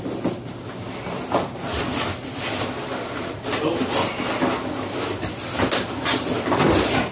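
Cardboard rustling and scraping as a shipping box's flaps and inner packing are handled, with a louder thud about six and a half seconds in.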